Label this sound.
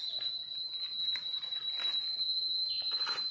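leaf litter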